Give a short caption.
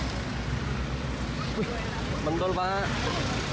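Road traffic on a bridge.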